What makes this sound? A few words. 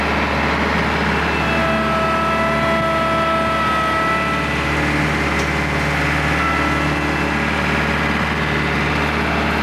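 tractor engine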